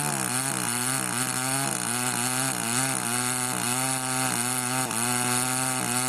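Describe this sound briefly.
Stihl 084 two-stroke chainsaw with a 52-inch bar cutting through a large log at full throttle, its engine pitch wavering and dipping under load.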